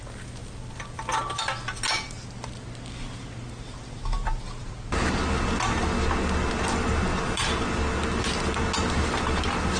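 Scattered light metal clicks and taps from a pressed-steel toy dump truck as it is handled and turned over, its battery being fitted. The two sharpest clicks come about five and a half and seven seconds in.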